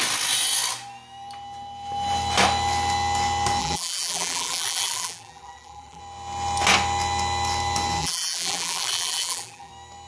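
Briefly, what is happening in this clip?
Modified Harbor Freight chainsaw sharpener grinding bandsaw blade teeth.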